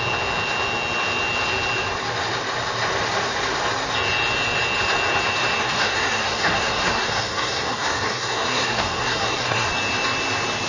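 Crash-test run: a loud, steady rushing noise, with a high warning tone sounding three times for about three seconds each. Near the end comes a short, louder burst, and then the sound cuts off abruptly.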